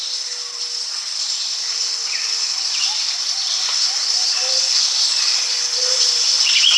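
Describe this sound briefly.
Steady chorus of insects such as crickets, with a few short chirps over it, growing gradually louder.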